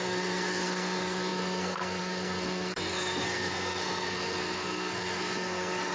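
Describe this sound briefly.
Electric woodworking machine running with a steady motor hum and the hiss of wood being cut.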